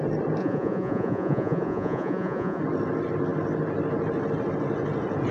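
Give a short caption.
Steady engine and road noise of a car driving, heard from inside the cabin, holding an even level with a faint constant hum.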